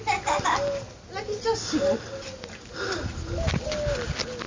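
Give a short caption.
Indistinct high-pitched voices of a child and women talking.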